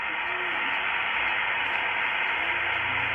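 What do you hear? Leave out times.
Super Star 2000 CB radio receiving on channel 27: a steady hiss of static, with faint, garbled voices under it.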